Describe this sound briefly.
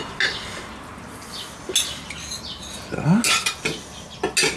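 Knife and fork clinking and scraping on plates as grilled meat is cut and eaten, in scattered sharp clinks with short quiet gaps between them.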